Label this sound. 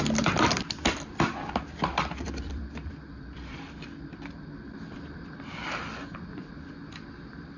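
plastic packaging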